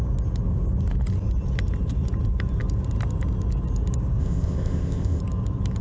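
Road noise inside a moving car's cabin: a steady low rumble with scattered light clicks and rattles.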